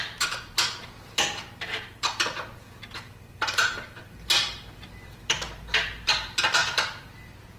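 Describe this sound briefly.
Irregular metallic clinks and taps from hand work on a wagon part's iron fittings at a workbench, some coming in quick little runs, with a quieter pause late on.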